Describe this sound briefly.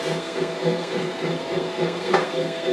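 On30 model train running along the track.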